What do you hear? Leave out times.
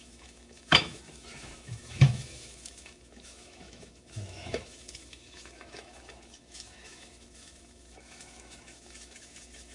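Scattered clinks and knocks of kitchen utensils and containers being handled around a frying pan of sauce.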